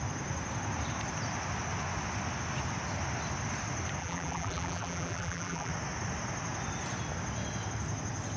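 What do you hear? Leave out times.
Steady high-pitched insect chorus, one unbroken shrill tone, over a low outdoor hiss.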